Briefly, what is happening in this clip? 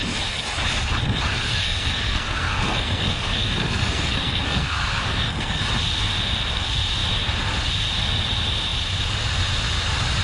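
Loud, steady wind rush with a jump plane's engine droning at the open door, carrying on into freefall wind noise on the jumper's microphone.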